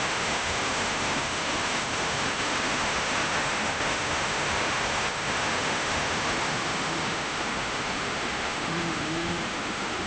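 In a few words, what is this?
stream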